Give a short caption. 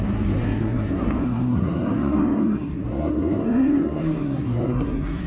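Four-stroke single-cylinder dirt bike engine heard close up from the rider, revving hard and dropping back over and over as the bike is ridden through the gears around the track.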